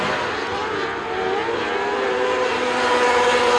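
Several 600cc micro sprint car engines running at high revs together on a dirt oval, their pitch wavering slightly as they go through the turns, growing a little louder near the end.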